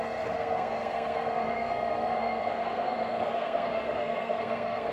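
O scale model BNSF diesel locomotive running along its track, giving a steady engine-like drone with a whir.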